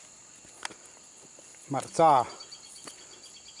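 Steady high-pitched insect shrilling, with a faint evenly pulsing chirp joining about halfway. A person's voice speaks one short phrase about two seconds in, the loudest sound here.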